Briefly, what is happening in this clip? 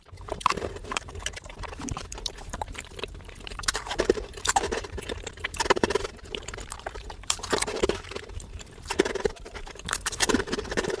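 Mukbang eating sounds: chewing and lip-smacking on chocolate cake and biscuits, a dense run of sharp wet mouth clicks.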